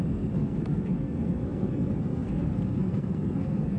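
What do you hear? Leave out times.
Steady cabin noise inside an Airbus A320-200 on its takeoff roll: the engines at takeoff thrust and the rumble of the undercarriage on the runway, an even low noise that holds level throughout.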